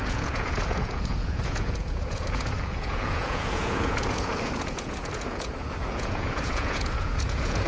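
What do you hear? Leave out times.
Heavy wind buffeting on the microphone with steady tyre-on-dirt noise and frequent rattles and knocks from a mountain bike riding down a bike-park trail.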